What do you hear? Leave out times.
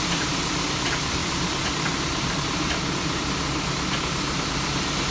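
New Holland TD85D tractor's diesel engine running steadily at idle while its hydraulics tip the trailer, with the hiss of barley pouring out of the raised trailer bed.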